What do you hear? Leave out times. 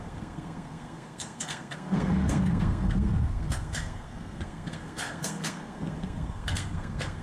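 Sharp metallic clinks and taps as parts are handled and fitted on a large metal exhaust silencer pipe, some in quick pairs, over a steady low workshop machinery hum.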